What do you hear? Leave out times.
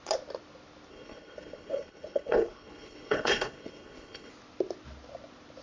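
Handling sounds from a projection CRT's lens and coolant housing being taken apart and wiped: scattered clicks and knocks of hard parts.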